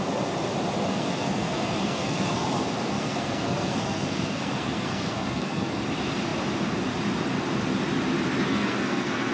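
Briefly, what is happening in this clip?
Boeing 757-200 freighter's twin turbofan engines running at taxi power close by, a loud steady jet noise with a high whine.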